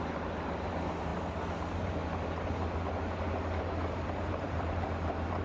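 Tipper dump truck's diesel engine running steadily as the raised body tips out a load of sand: a low even hum with a noisy wash over it.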